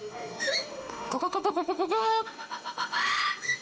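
Caged amazon parrot calling without words. It gives a few short chirps, then about a second in a fast stuttering run of rising notes that ends in a short held note, and a raspy screech near the end.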